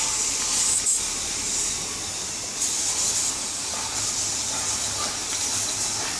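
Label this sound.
background noise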